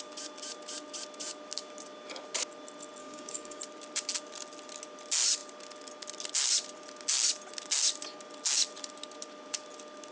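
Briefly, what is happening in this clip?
Short, irregular bursts of ratchet noise, about ten in all, as bolts are loosened on a GM 3800 V6 cylinder head.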